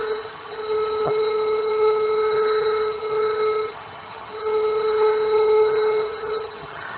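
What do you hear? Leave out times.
Metal detector's target tone.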